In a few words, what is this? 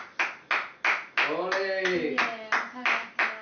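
handclaps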